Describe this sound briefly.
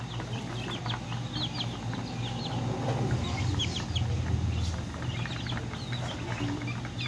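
Young chickens peeping almost continuously in short high calls.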